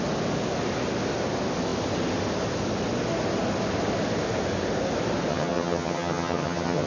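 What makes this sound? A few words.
hiss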